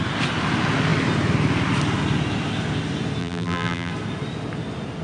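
A road vehicle passing by, its noise swelling over a couple of seconds and then fading, with a short pitched sound about three and a half seconds in.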